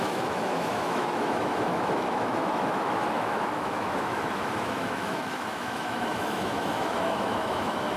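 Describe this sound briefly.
Kobe Municipal Subway 1000-series electric train pulling into an underground station, its cars rolling past and slowing with a steady, loud wheel and motor noise and a faint whine.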